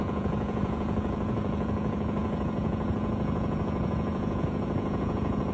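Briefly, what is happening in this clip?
Heavy truck's diesel engine pulling through the gears.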